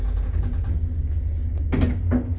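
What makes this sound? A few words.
elevator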